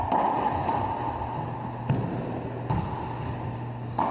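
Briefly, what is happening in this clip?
Racquetball rally.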